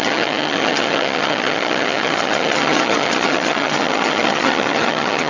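Steady rushing cabin noise of an airliner in flight: airflow and engine noise, unchanging in level.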